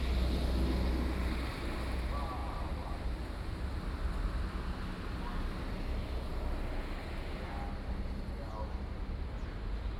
仙洞里, Zhongshan District, Keelung City - by the road
Traffic Sound, by the road, Vendors broadcast audio, Container transport zone
Keelung City, Taiwan, 2 August 2016, 16:06